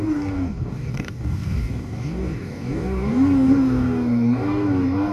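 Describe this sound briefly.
Small motorboat's engine running at speed, its pitch dipping and climbing again several times as the revs change, over a low rush of water and wind.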